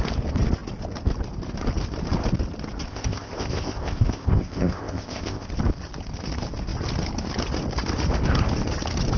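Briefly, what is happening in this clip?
Horses cantering over grass: a steady run of dull hoofbeats under heavy wind buffeting on the microphone.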